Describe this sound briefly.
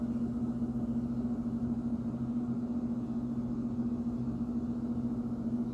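A steady low electrical hum, holding one pitch and level throughout.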